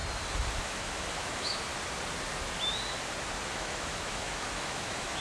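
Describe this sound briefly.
Outdoor ambience in a bamboo grove.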